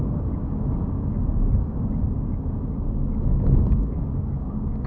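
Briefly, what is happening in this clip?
Steady road and engine noise heard inside a car cabin while driving at highway speed.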